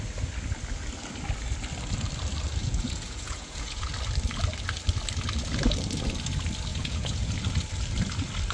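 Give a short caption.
Water trickling and pouring into a garden fountain's pond, with gusts of wind rumbling on the microphone.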